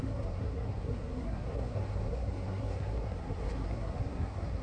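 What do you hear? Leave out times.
ATR 72-500 turboprop heard from the cockpit: a steady, heavy rumble of its engines and propellers.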